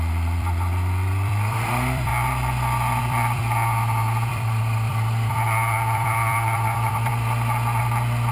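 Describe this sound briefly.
BMW S1000RR race motorcycle's inline-four engine heard onboard, running steadily.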